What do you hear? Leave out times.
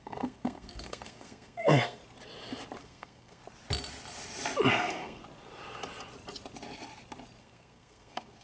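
Scattered clunks, scrapes and metallic clinks as the radio's metal chassis and its cables are handled and slid out of the wooden cabinet.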